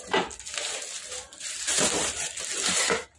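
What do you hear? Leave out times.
Plastic packaging crinkling and tearing as a parcel in a plastic mailer bag is opened and white plastic bottles are unwrapped. A few sharp knocks come as bottles are set down on the table.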